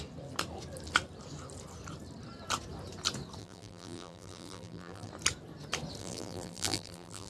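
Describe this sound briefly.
Close-up eating sounds: wet chewing and frequent sharp lip smacks as rice and chicken curry are eaten by hand.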